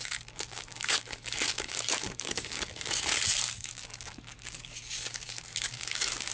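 Plastic foil wrapper of a Panini football card pack crinkling as it is torn open and the cards are slid out, in several irregular bursts.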